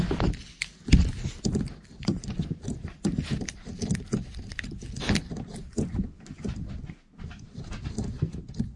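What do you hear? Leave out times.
Four-week-old Irish Setter puppies scuffling and pawing right at the microphone: a run of irregular soft thumps, taps and scrapes as they bump into the camera and scrabble on the blanket.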